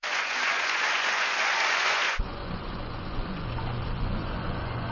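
A steady hiss for about two seconds, then an abrupt switch to a loud, steady low rumble of a car driving, picked up by a dashcam inside the cabin.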